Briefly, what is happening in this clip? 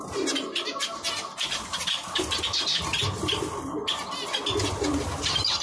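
Zebra finches calling with quick high chirps while they feed, over repeated low cooing of pigeons.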